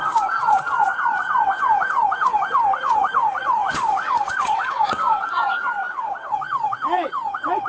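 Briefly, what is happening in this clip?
Police car sirens in a fast yelp, sweeping rapidly up and down without a break.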